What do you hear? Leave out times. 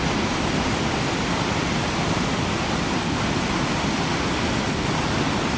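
Waterfall pouring into a river pool: a loud, steady rush of falling and churning water.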